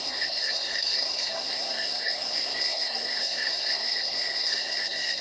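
Night chorus of crickets and other insects: a steady high-pitched trill with a pulsing chirp lower down, over a faint steady hiss.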